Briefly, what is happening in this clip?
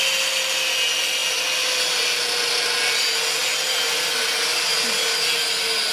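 DeWalt angle grinder cutting into a rusty steel truck frame, running without a break, its motor pitch wavering as the disc bites and eases off.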